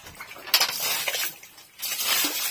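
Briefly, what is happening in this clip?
Water thrown from a bucket splashing onto the wet concrete floor of a pig pen, in three dousings.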